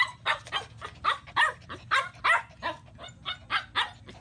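A puppy barking in a rapid string of short yaps, about three a second, each dropping slightly in pitch.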